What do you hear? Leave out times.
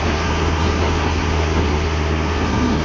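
A small fishing boat's motor running steadily at an even trolling speed, its pitch unchanging, over a constant rush of water along the hull.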